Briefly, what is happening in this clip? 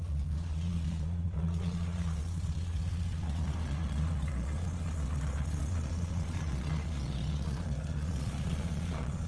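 Deutz Agroplus 70 tractor engine running steadily, driving a PTO-powered Victory 6-inch woodchipper, with a constant low drone.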